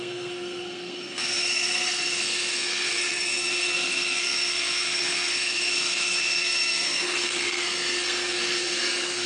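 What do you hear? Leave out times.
Table saw running and ripping a sheet of 5/8 inch birch plywood.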